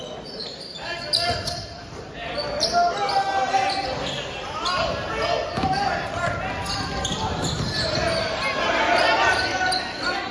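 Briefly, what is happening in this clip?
Live basketball game in a large, echoing gym: a basketball bouncing on the hardwood court amid indistinct shouting from players and spectators.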